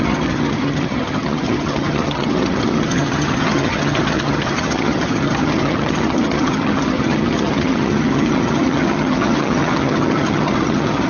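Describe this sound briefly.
Miniature Class 33 diesel-outline locomotive 33029 and its riding car running steadily along the miniature railway track: a continuous mechanical rumble with a fast rattle from the wheels and running gear.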